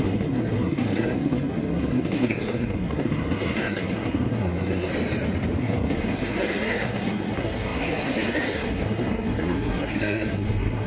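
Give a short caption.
Canadian Pacific freight train cars rolling past close by: a steady heavy rumble of wheels on rail with clickety-clack.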